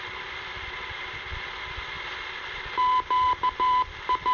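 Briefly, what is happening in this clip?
Morse code identification signal of AT&T high-seas radiotelephone station WOO, heard on a shortwave receiver.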